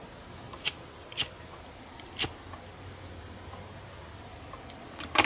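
Handheld butane torch lighter shrinking heat-shrink tubing: three sharp clicks about half a second in, half a second later and a second after that, over a faint steady background noise.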